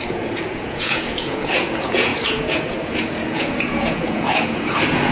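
Close-up eating sounds of a person chewing, with wet mouth clicks and light crunches: one sharp click about a second in, then a run of smaller ones.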